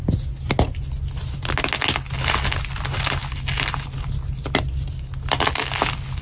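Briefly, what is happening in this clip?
Water-soaked chalk chunks being squeezed and crumbled by hand in a bowl: irregular crunching and crackling, with a louder sharp crack now and then.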